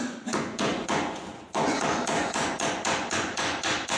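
Claw hammer striking the edge of a wooden door while a door lock is being fitted. A fast, even run of about fifteen sharp blows comes at roughly four a second.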